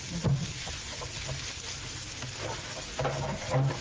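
Rice frying in a nonstick wok: a steady sizzle, with a plastic spatula scraping and knocking against the pan as the rice is stirred, the loudest knocks about half a second in and about three and a half seconds in.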